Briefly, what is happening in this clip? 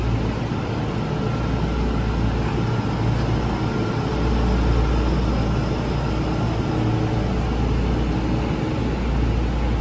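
An EMU3000 electric express train standing at the platform with a steady equipment hum.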